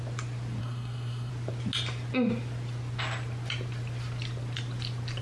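A frappuccino being sipped through a plastic straw: small clicks and a faint slurp over a steady low hum. A short whine that falls in pitch comes about two and a half seconds in.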